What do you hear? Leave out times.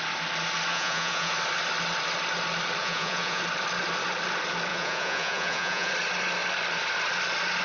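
Food processor motor running steadily with a low hum, its blade spinning while hot heavy cream is poured in through the feed tube onto finely ground chocolate to blend it into ganache.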